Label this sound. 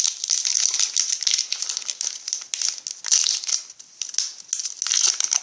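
foil wrapper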